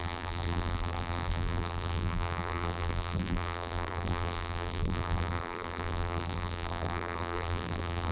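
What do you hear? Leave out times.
Wind buffeting the microphone of a camera carried by a snowboarder riding downhill, over the hiss of the board sliding on packed snow.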